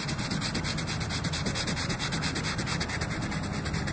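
Colored pencil shading on paper, the lead scratching in quick, even back-and-forth strokes while laying in a blue shadow.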